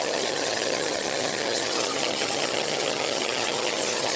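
Water pouring over a small concrete weir into a ditch, a steady rushing splash of falling and churning water.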